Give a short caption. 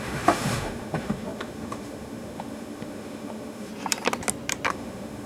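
Light clicks and knocks from a glass mason jar being handled and moved on an electric stovetop.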